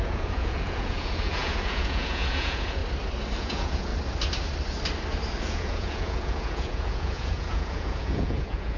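Heavy truck running with a steady low rumble, and a few sharp clicks about halfway through.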